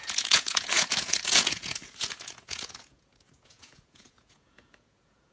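Trading card pack's foil wrapper crinkling and tearing as it is ripped open by hand, for about three seconds, followed by a few faint rustles as the cards are slid out.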